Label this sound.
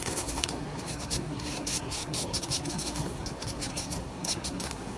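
marker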